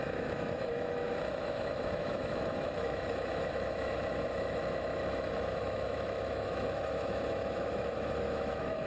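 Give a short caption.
Motorcycle engine running steadily at cruising speed on a gravel road, its tone wavering a little with the throttle, over a low rush of wind and road noise.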